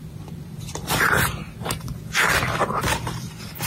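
Pages of a paperback picture book being turned and handled: two short paper rustles, about a second in and again about two and a half seconds in, with a few soft clicks.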